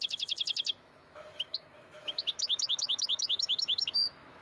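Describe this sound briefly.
European goldfinch singing in its cage.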